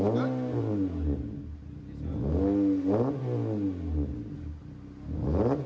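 A 2017 Honda Civic's exhaust with the muffler deleted (resonator and stock catalytic converter kept) is revved in quick blips about four times. Each time the pitch climbs and then falls back toward idle.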